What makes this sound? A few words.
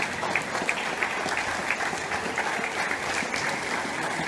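applause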